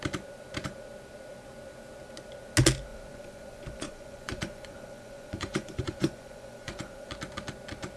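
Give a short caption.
Computer keyboard keys pressed in an irregular run of faint clicks.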